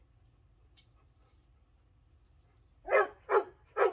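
A large dog barks three times in quick succession, about half a second apart, near the end.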